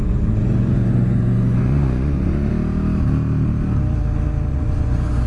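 Yamaha R6 sport bike's inline-four engine under throttle on a track straight, its note climbing for about three seconds, then briefly breaking and running on steadier. Wind noise rushes over the helmet camera.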